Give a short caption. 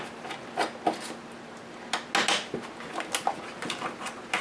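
Irregular small clicks, taps and plastic rattles of a Compaq CQ70 laptop being taken apart by hand, as the display hinge screws are undone with a screwdriver and the display assembly is lifted off the base.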